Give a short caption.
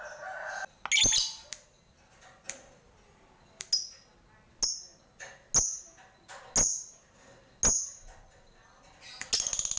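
Lovebird giving scattered sharp, high chirps.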